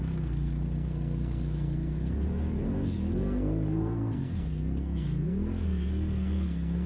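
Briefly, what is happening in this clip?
Polaris RZR side-by-side's engine running steadily while driving on a trail.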